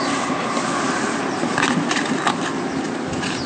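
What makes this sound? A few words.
coin capsule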